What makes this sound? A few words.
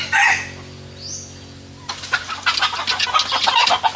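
hand saw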